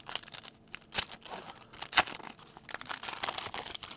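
Trading-card pack wrapper crinkling and tearing open by hand, with a run of sharp crackles.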